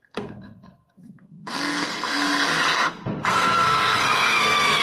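Daewoo 3.6 V cordless screwdriver driving a short screw: a click, then its motor whines in two runs, the second louder, its pitch sinking slightly as the screw draws in.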